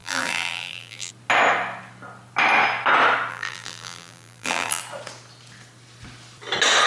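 Lidded ceramic pumpkin-shaped soup bowls and their lids being set down and clinked against a countertop: about half a dozen separate clinks and knocks, each ringing briefly, the loudest near the end.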